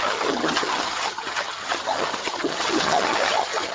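Water splashing and sloshing, with many short chirping calls scattered over it.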